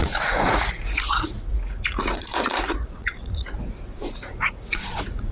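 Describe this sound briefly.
A person eating close to the microphone: bites, crunching and chewing in irregular bursts.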